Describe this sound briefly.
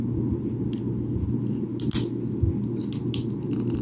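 Lego bricks being handled and pressed together: scattered small plastic clicks and rattles.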